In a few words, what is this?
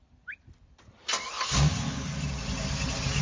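car engine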